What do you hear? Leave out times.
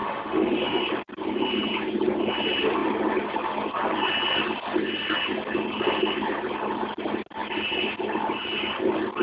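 Steady outdoor rumble of idling emergency vehicles.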